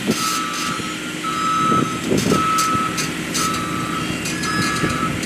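Link-Belt 210 X2 excavator moving, its travel alarm beeping about once a second over the running diesel engine, with a few clanks.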